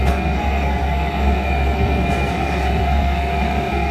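Buck 81 wood stove's blower fan running steadily: a low hum with a faint constant whine over it.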